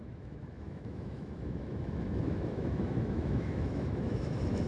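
Wind rush on the microphone mixed with a motorcycle's engine and tyre noise while riding, a low, even rumble that grows louder about a third of the way in.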